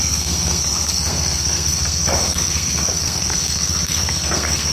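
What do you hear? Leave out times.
Amazon rainforest insect chorus: a steady, shrill high-pitched drone over a low steady rumble, with scattered faint ticks and patters.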